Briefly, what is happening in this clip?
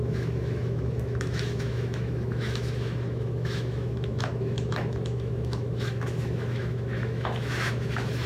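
Small clicks and rustles of a waist trainer's hook-and-eye closures being fastened one by one.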